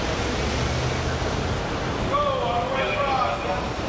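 Steady traffic noise from cars and shuttle buses with a low engine rumble. A short voice-like sound, rising and falling in pitch, comes about two and a half seconds in.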